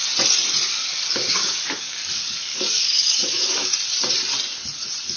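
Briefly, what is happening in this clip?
Eel and potato pieces frying in oil and masala in a kadai, sizzling steadily while a spatula stirs them, knocking and scraping against the pan many times.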